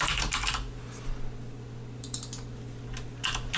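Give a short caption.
Typing on a computer keyboard: several bursts of rapid keystrokes with short pauses between them.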